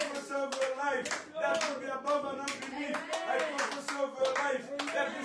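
Several people clapping their hands in a quick, steady rhythm, about three claps a second, with raised voices calling out over the clapping.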